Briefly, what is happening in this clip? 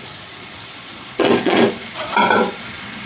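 Coarsely crushed onions going into hot ghee in a pan.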